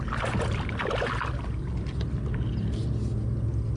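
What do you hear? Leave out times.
Water splashing and sloshing around a kayak in irregular bursts as a hooked largemouth bass is reeled in and brought alongside, with a few short clicks, over a steady low rumble.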